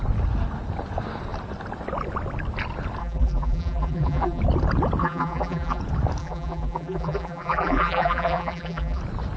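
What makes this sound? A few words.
paddle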